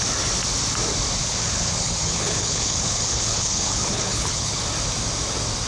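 Steady high-pitched drone of summer insects, with a faint low hum underneath from the distant approaching diesel locomotive.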